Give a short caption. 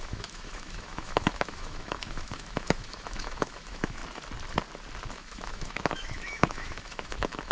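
Steady rain falling, with many close drops ticking sharply.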